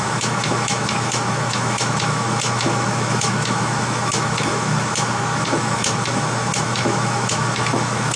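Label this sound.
stylus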